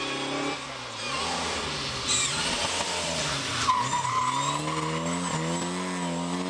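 Opel Manta rally car engine lifting off and braking into a hairpin. About three and a half seconds in, its tyres squeal through the turn, then the engine revs up in a long rising pull as it accelerates out.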